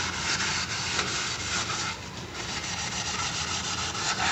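Kitchen sponge rubbing polishing paste over an aluminium pot lid: faint, quick back-and-forth scrubbing strokes, with a brief pause about two seconds in.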